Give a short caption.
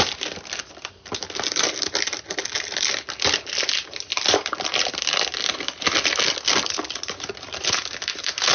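Clear cellophane wrapping being torn and peeled off a perfume box, crinkling and crackling with many sharp cracks.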